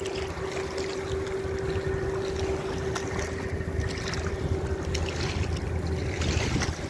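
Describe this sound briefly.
Wind buffeting the microphone over the steady drone of a river pushboat's engine as it pushes a train of barges, heard as one constant hum, with river water splashing against the bank.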